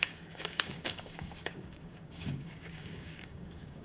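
Handling of a paper seed packet and plastic seed trays while seeds are sown: a few light clicks in the first second and a half, then a brief papery rustle a little after the halfway mark.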